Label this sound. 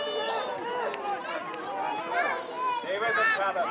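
voices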